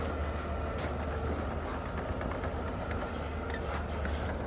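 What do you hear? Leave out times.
Heavy diesel engine of a dump truck or excavator running steadily with a low rumble.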